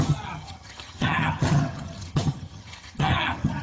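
A sledgehammer striking a tyre in repeated blows, roughly one a second, each hit a short sharp knock.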